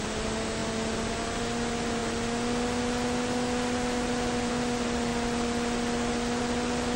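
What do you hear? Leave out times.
Brushless electric motor and propeller of a SonicModel Mako flying wing, running steadily in powered cruise as a faint steady drone over a constant hiss.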